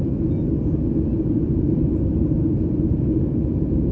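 Steady in-flight cabin noise of a Boeing 737-8 MAX, heard inside the cabin at a window seat over the wing: an even, loud, low rumble of the CFM LEAP-1B jet engines and the airflow past the fuselage.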